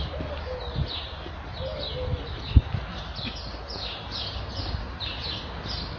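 Small birds chirping over and over in short falling chirps, about two a second, over a steady low rumble. One sharp knock comes about two and a half seconds in.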